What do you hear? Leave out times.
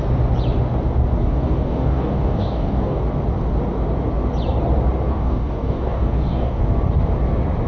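Low steady rumble of a distant Class 450 third-rail electric multiple unit approaching.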